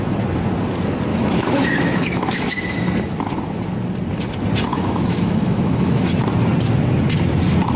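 Tennis rally on a hard court: sharp racquet strikes on the ball going back and forth, with a couple of short shoe squeaks, over the steady noise of a stadium crowd.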